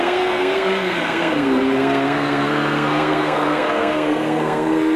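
Off-road race car engine running hard at high revs as the car passes, its pitch dropping about a second in, holding steady, then stepping up again near the end.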